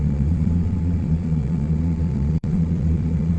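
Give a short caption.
Steady low rumble heard inside the cabin of an Airbus A350-900 taxiing, its Rolls-Royce Trent XWB engines turning at taxi power, with a few faint steady whining tones above the rumble.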